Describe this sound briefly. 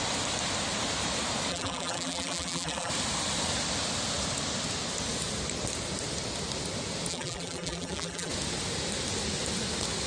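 Steady rush of a fast mountain river over rocks.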